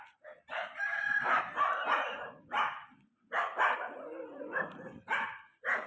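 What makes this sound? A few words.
dogs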